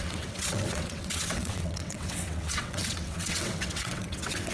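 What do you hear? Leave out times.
A litter of bulldog puppies eating and scrambling about in a hard plastic kiddie pool: a busy, irregular patter of small clicks and taps, over a steady low hum.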